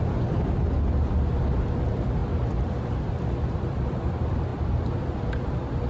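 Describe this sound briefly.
Steady low rumble of strong current and wind on the water beside the dam.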